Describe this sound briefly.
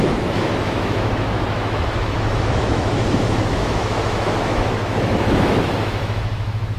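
Shore-break surf breaking and washing in over the sand in the shallows, swelling and easing in about four surges.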